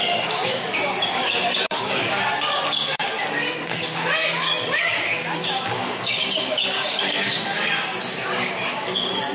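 Court sound of a basketball game in a large indoor hall: a basketball bouncing on the hardwood floor through a half-court possession, with players' calls and scattered crowd voices echoing around it.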